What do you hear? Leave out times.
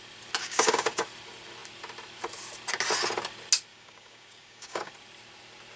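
Plastic back cover of a Dell OptiPlex 9020 all-in-one being pried at its seam with a pry tool: scattered sharp clicks and about four short scraping, creaking bursts as the cover is levered and flexed without coming free.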